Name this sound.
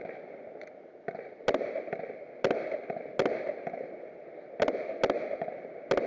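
fireworks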